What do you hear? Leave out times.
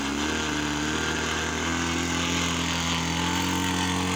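Small piston engine of a radio-controlled model airplane running on the ground, its pitch stepping up a few times as the throttle is opened.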